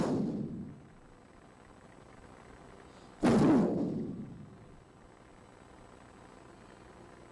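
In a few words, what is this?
burst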